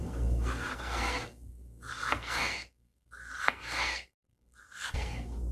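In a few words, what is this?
knife cutting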